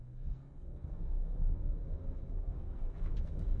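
2021 Subaru Crosstrek Sport's 2.5-liter flat-four engine working hard as the car struggles for grip climbing a loose dirt incline: a low, steady rumble.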